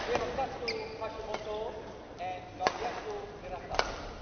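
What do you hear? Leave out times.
Badminton rally.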